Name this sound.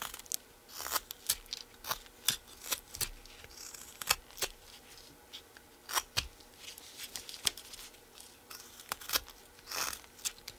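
carving knife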